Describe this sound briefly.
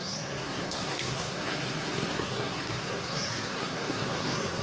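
Outdoor ambience: a steady background hiss over a low steady hum.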